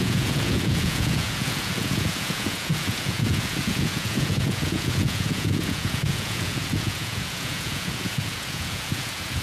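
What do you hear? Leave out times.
Steady heavy rain hissing throughout.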